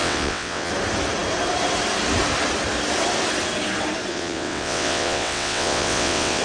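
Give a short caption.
Rubber-tyred Montreal metro train running through the station: a loud, steady rumble with a faint motor hum over it.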